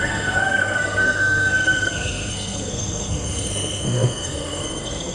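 Steady high-pitched insect chorus. A long level whistled note lasts about two seconds near the start.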